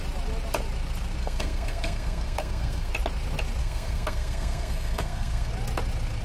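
A large hand knife chops through rohu fish into steaks on a round wooden chopping block. Sharp chops come about once a second at irregular spacing, over a steady low background rumble.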